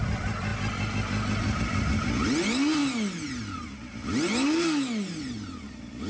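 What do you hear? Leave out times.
A 1996 Honda Hornet 250's water-cooled four-stroke four-cylinder engine, stock exhaust, idling steadily in good running order.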